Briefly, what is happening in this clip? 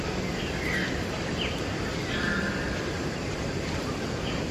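Steady outdoor background noise with a handful of short, faint, high chirps scattered through it.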